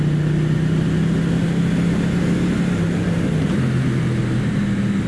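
Triumph Street Twin's 900 cc parallel-twin engine running under way at steady road revs, its note stepping a little lower a few seconds in as the revs ease, over steady wind noise.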